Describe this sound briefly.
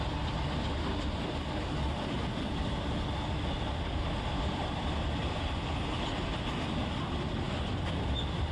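A long freight train of loaded open-top wagons rolling past at speed: a steady, loud rumble and rattle of steel wheels on the rails, with clickety-clack over the rail joints and some wheel squeal.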